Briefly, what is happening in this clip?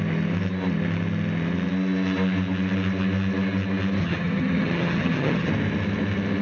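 DJI Flamewheel F450 quadcopter's electric motors and propellers buzzing steadily in flight, heard loud and close from the camera mounted on it. The pitch steps a few times.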